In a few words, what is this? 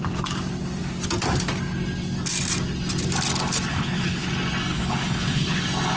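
wrapper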